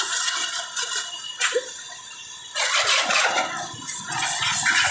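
Water spraying and splashing with a steady hiss and a few light clicks, quieter around the middle. A motor starts humming about four and a half seconds in.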